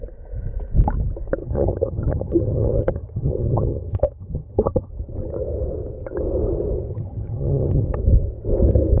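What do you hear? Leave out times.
Muffled underwater sound around a submerged GoPro in its waterproof housing: water gurgling and sloshing with a low rumble and scattered knocks as the camera moves.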